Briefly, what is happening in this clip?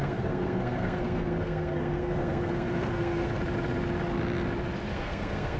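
Several dirt bike and quad ATV engines running together, revving, their pitches rising and falling against one another. Underneath is a steady rush of noise.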